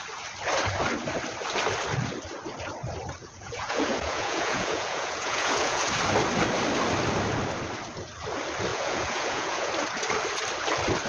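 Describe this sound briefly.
Sea water washing and splashing against a breakwater.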